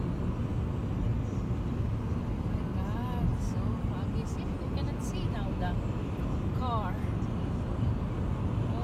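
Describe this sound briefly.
Steady low road and engine noise of a car travelling at highway speed, heard from inside the cabin.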